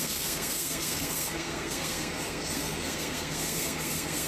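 Gloved hand rubbing and smoothing wet black acrylic base coat across a canvas: a soft, continuous rubbing over a low steady hum.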